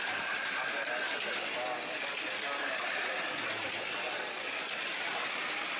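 Slot cars running on a multi-lane track: a steady whirring of small electric motors with light clicks, over people talking.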